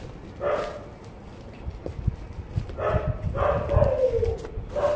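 Animal calls: a short pitched call about half a second in, a run of calls about three seconds in ending in a longer one that falls in pitch, and another short call near the end. Low knocks of plastic packaging being handled run underneath.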